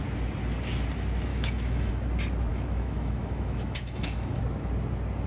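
Several light metallic clinks as a truck wheel is worked off its hub studs with a lever-type wheel dolly, over a steady low hum.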